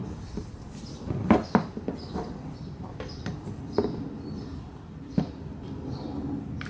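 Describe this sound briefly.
Hand-held PVC pipe cutter squeezed onto the stiff plastic frame of a GoPro Media Mod: a series of irregular sharp clicks and creaks as the blade bites into the tough plastic.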